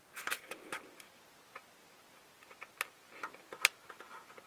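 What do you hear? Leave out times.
Paper sticker sheet rustling and crinkling as a sticker is peeled from its backing and pressed onto a small plastic toy counter, with scattered small clicks.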